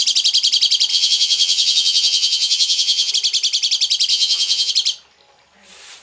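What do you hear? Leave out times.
Recorded songbird calls.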